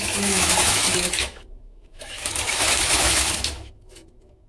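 Panda knitting machine carriage pushed across the needle bed and back, two clattering passes of about a second and a half each with a short pause between, knitting rows of a tuck-stitch pattern over the hand-selected needles.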